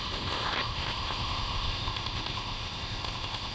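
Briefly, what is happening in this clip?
A few light clicks and taps from hand tools working at a stone grave marker.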